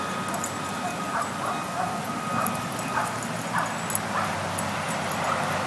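A dog whining faintly in a string of short, high squeaks, about a dozen spread over several seconds.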